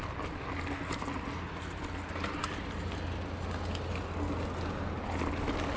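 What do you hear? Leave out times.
2019 Trek Roscoe 8 hardtail mountain bike riding along a dirt singletrack: tyres rolling over dirt and leaves, with frequent small clicks and rattles from the bike, under a steady low rumble of wind on the microphone.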